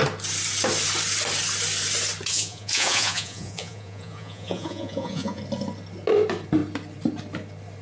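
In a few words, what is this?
running water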